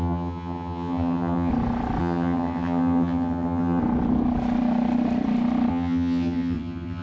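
A boat motor running steadily with a constant whining hum, over wind and water noise. The hum stops shortly before the end.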